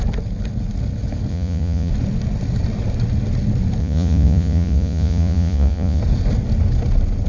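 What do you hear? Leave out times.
Steady low wind buffeting on the microphone mixed with road rumble during a fast downhill ride.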